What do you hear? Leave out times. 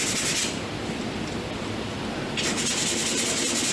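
Paintbrush scrubbing oil paint onto paper in two spells of quick back-and-forth strokes, a faint scratchy rubbing.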